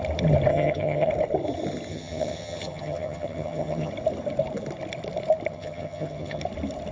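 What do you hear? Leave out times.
Muffled underwater bubbling and gurgling of air escaping from sea-walking helmets, over a steady hum.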